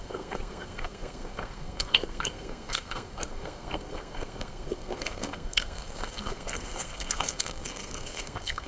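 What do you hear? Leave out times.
Close-up eating sounds: wet chewing, biting and crunching of spicy stir-fried squid and pork belly with glass noodles.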